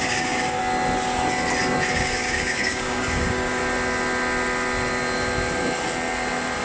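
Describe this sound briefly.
Kinshin electric pressure washer running with a steady motor hum, its water jet hissing against a stainless-steel gate and wet floor tiles.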